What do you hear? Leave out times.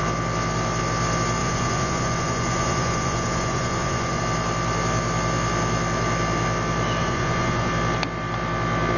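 Carrier central air conditioner's outdoor condensing unit running: a steady hum of the compressor with the condenser fan's rushing air, under a heavy heat load.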